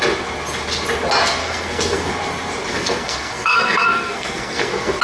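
Sugar being scooped from a plastic tub with a metal measuring cup and poured into a stainless stand-mixer bowl: light scraping and knocking, then ringing metal clinks as the cup taps the bowl, twice close together near three and a half seconds in and once more near the end.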